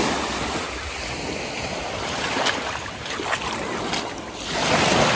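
Small waves breaking and washing up a pebble beach, surging at the start and again about four and a half seconds in, with wind buffeting the microphone.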